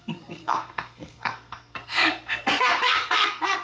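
A man laughing. Short, breathy chuckles at first give way to louder, drawn-out laughter about two seconds in.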